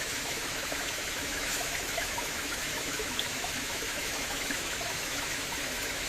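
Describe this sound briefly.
Small, shallow forest stream flowing with a faint, steady rush of water.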